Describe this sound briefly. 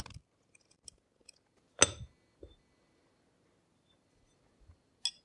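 Steel parts of a milling machine vise being handled during disassembly: scattered clinks and knocks of metal parts, a hex key and jaw plates being picked up and set down.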